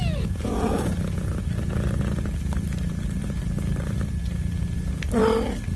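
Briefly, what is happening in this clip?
Young kitten mewing over and over: about a dozen short, high calls, each falling in pitch.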